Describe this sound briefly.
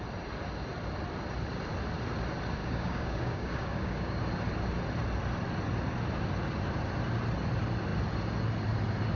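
Heavy diesel construction vehicle running steadily amid construction-site noise.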